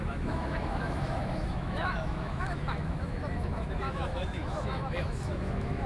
Legislative Yuan, Taipei City - Occupy Taiwan Legislature
Occupy Taiwan Legislature, Walking through the site in protest, Traffic Sound, People and students occupied the Legislature
Binaural recordings
20 March 2014, 22:20